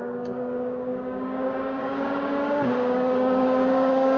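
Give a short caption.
Yamaha MT-09 (FZ-09) three-cylinder engine through an aftermarket SC Project exhaust, on a motorcycle approaching at high, steady revs. The pitch rises slowly as it closes in.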